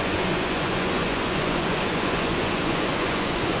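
Mountain creek cascading over boulders: a steady, even rush of white water.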